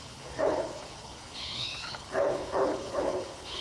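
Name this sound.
dog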